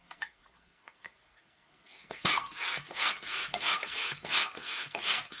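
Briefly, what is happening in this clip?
Hand balloon pump inflating a 260 twisting balloon.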